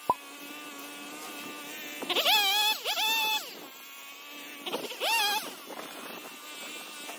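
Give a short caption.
Two-stroke chainsaw revving in short bursts, its pitch rising and falling with each blip of the throttle and dropping back to a low hum in between.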